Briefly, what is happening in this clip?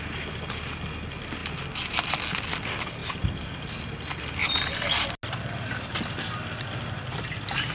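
A kitchen knife cutting through a raw cabbage head on a wooden chopping board, with scattered crisp cuts and crackles of the leaves.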